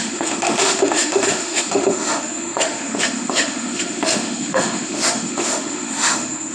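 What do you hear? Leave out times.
A spoon stirs and scrapes flour through hot ghee in a metal pan, cooking a roux for white sauce.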